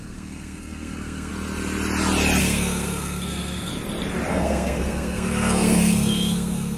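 Motor vehicles passing on a road, a motorcycle and a car among them: the engine and tyre noise swells twice, peaking about two and a half seconds in and again around six seconds.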